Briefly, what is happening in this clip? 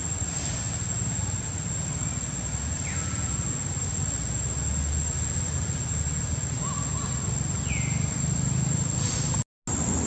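Steady high-pitched insect drone over a low rumble of outdoor ambience, with a few short falling chirps scattered through it.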